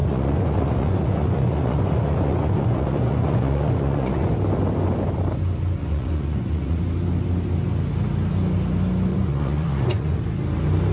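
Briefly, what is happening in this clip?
Gator Tail surface-drive mud motor running steadily under way, pushing an aluminium crawfish skiff.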